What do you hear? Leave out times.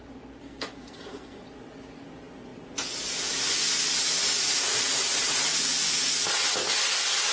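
Small domestic plasma cutter with a PT31 torch cutting a straight line through sheet metal.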